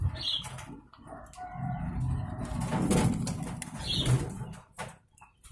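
Barbary doves (puter) in a wire cage: wings flapping in a few short bursts, the loudest a little after the middle, with a low coo from about one and a half seconds in.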